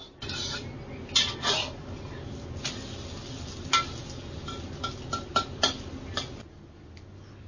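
Mie goreng omelet sizzling in oil in a wok, with a metal spatula scraping and clanking against the wok a dozen or so times, some strikes ringing briefly. The sizzle and clanking stop about six seconds in.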